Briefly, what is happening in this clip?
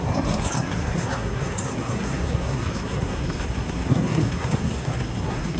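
Four-cylinder engines of WWII-era jeeps running at low speed as they drive slowly past, a steady low rumble.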